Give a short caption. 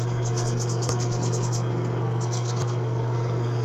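Manual toothbrush scrubbing teeth in quick rhythmic strokes that come and go in spells, over a loud steady low hum.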